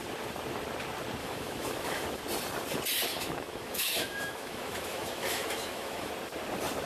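Steady din of filter-manufacturing machinery on the factory floor. About three seconds in come two short, loud hisses a second apart.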